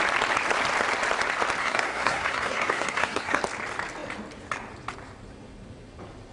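Audience applauding, then dying away after about four seconds, with a couple of last single claps near the end.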